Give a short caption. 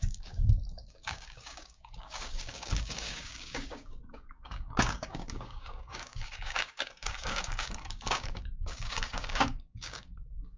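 A cardboard trading-card hobby box being opened and its wrapped card packs crinkling and rustling as they are lifted out and stacked, in irregular bursts of handling noise.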